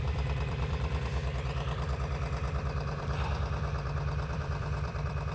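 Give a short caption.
Ford 7.3 Power Stroke V8 turbo-diesel, fitted with 205/80 hybrid injectors, idling steadily right after a −13 °C cold start.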